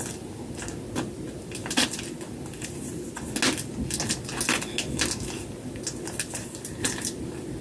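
Scissors cutting into a plastic mailer envelope: a few faint sharp snips and plastic crinkles, the loudest about three and a half seconds in.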